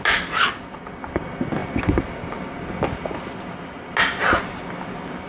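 Slices of yellow crookneck squash tossed into a nonstick frying pan and onto the glass cooktop beside it: two quick double slaps, about four seconds apart, with a few low knocks in between.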